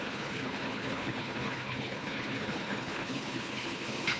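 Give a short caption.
Batter fritters frying in hot oil in a pan, a steady sizzle, over a steady low hum.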